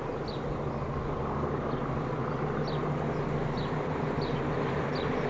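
Diesel locomotive engines working up a gradient out of sight, a steady low drone slowly growing louder as the train approaches. A bird repeats short, high chirps about every three-quarters of a second.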